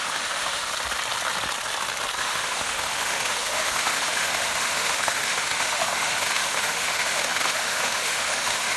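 Water from a 3 HP solar borewell pump pouring out of its discharge pipe in a thick jet and splashing onto muddy, waterlogged ground: a steady rushing splash.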